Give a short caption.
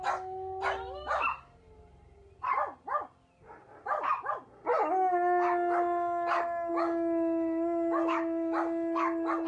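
German Shepherd howling: long held howls broken by short yips and falling calls.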